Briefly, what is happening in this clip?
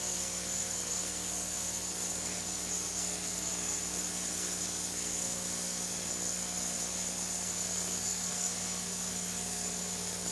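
Steady electrical hum with hiss and a faint high whine; nothing else is heard.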